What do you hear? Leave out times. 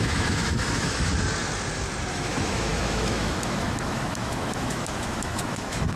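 Steady outdoor city street noise, a rush of traffic and wind.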